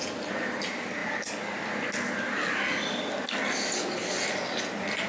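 Soft eating sounds of hand-eating a rice meal: fingers working rice and curry on a steel plate, and chewing, with a few short clicks.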